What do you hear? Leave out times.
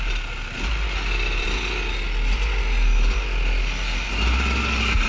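Dirt bike engine running under the rider.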